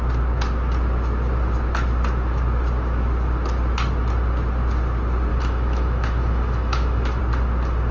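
A deck of tarot cards being shuffled by hand: soft, irregular clicks and flicks of the cards sliding against each other, over a low steady hum.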